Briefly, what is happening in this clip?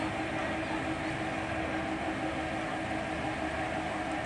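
Diesel locomotive idling steadily at a standstill, a constant engine hum with a held low tone.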